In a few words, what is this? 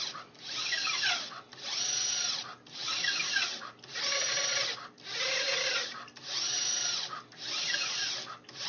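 scanner motor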